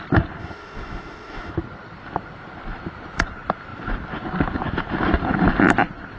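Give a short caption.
Scattered sharp clicks and knocks from spinning-reel fishing tackle being handled at close range, over a steady wash of wind and shallow water.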